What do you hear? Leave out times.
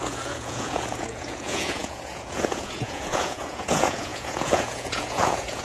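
Steel-mesh utility cart rolled over crushed rock gravel: the wheels and footsteps crunch steadily, with irregular clicks and knocks from the stones and the cart.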